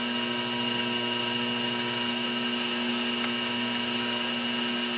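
Electric potter's wheel spinning at a steady speed, its motor giving a steady hum.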